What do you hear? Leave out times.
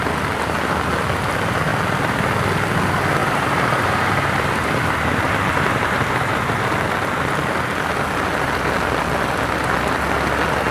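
Heavy rain and cars driving through a flooded road make a steady rushing noise.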